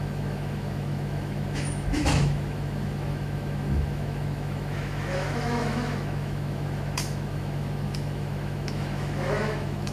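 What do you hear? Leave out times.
A steady low hum.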